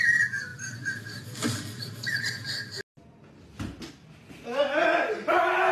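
A high-pitched, whistle-like squeal that dips and rises again over about three seconds, then cuts off. About a second later, loud yelling voices start.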